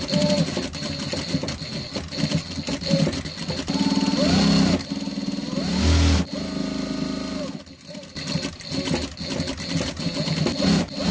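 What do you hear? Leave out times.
Electric sewing machine stitching a seam, running in several bursts as the fabric is fed through.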